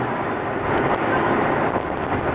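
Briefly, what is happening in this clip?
Steady road and tyre noise of a moving car heard inside the cabin.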